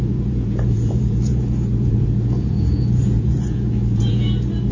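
A steady low hum, with a few faint soft clicks and rustles as raw onion rings are pulled apart by hand and laid on seasoned meat in a glass baking dish.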